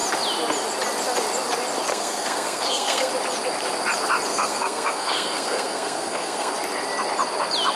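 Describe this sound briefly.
A steady, high-pitched insect drone.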